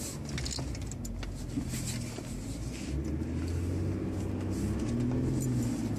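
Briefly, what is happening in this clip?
Volkswagen Phaeton heard from inside the cabin: a low engine and road hum whose pitch rises and falls.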